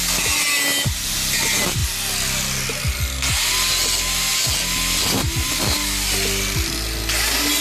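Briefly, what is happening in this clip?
Electric angle grinder working rusty car-body sheet steel in a series of short passes, its motor whine rising and falling between them.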